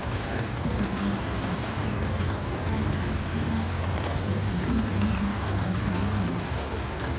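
Steady low hum of city street ambience with indistinct, wavering voices in the background.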